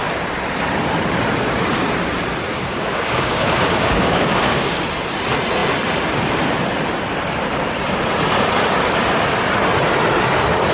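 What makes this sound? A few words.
ocean waves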